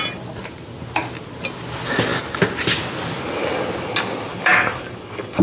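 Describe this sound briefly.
Metal clinks, clicks and small knocks of a steel mounting plate being fitted onto a lathe and its fasteners worked with hand tools.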